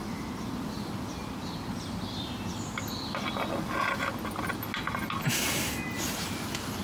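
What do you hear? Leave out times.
Outdoor ambience with small birds chirping, broken by a few sharp single clicks.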